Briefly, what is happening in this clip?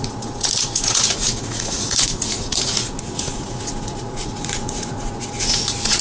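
Foil Pokémon booster pack crinkling and crackling in irregular bursts as fingers pick and pull at its crimped top seal, trying to tear it open. The seal is difficult to get open.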